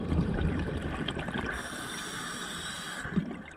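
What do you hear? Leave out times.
Scuba diver breathing through a regulator underwater.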